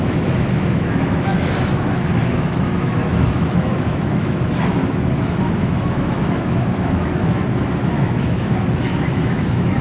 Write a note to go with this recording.
Recorded with a pair of DPA 4060s and a Marantz PMD661